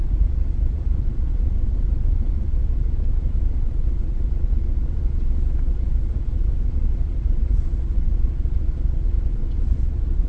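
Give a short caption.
Car engine idling: a steady low rumble with an even hum.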